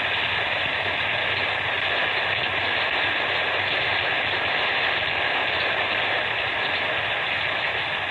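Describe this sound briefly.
Steady rain falling: an even wash of noise with faint, scattered ticks of drops.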